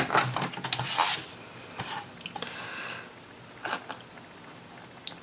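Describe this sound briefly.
Card stock being shifted and slid across a plastic paper trimmer, rustling and scraping.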